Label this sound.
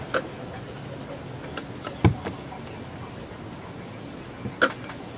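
craft blade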